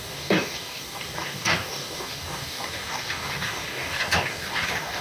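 A fox eating from a plate: faint small eating sounds with a few scattered sharp clicks.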